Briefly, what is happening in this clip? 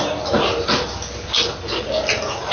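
Close-up eating sounds of people eating rice and fried food by hand: wet chewing, lip smacks and fingers squishing rice.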